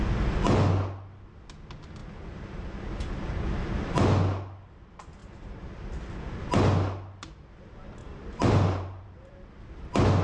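Pistol shots at a shooting range: five single shots fired a few seconds apart, the gaps shortening toward the end, each a sharp crack with a short echoing tail. A hiss swells between the shots.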